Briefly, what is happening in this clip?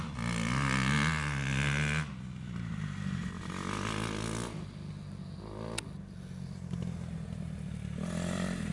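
Kawasaki KX dirt bike engine revving as it is ridden, its pitch climbing and dropping again and again through throttle and gear changes.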